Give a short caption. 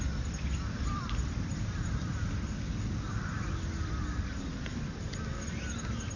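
Four-week-old Shiba Inu puppies squeaking and whimpering while they nurse, in many short high cries that bend up and down, over a low steady outdoor rumble.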